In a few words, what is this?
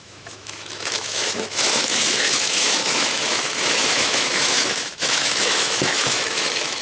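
tissue paper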